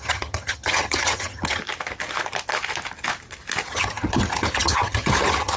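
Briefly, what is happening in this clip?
A plastic poly mailer bag being crinkled and torn open by hand, with dense plastic crackling and rustling.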